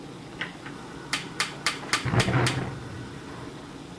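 Stove being switched on: a quick run of about six sharp clicks, roughly four a second, with a low thud among them.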